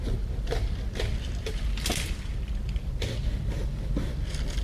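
Scattered, irregular clicks and taps, the loudest about two seconds in, over a steady low rumble.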